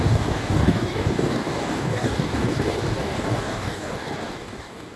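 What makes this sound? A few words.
waterfall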